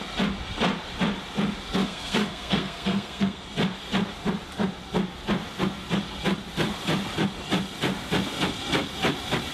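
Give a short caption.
SR U class two-cylinder 2-6-0 steam locomotive pulling away with a train.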